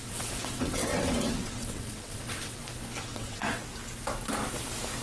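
A metal ladle scoops thick curry from a pot and pours it into a glass serving dish, with a soft scraping slop about a second in. Then come a few sharp clinks and knocks of the ladle and pot.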